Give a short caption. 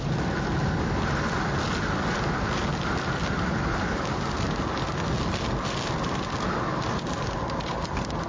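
Heavy rain and wind of a severe thunderstorm, with a dense patter of raindrops.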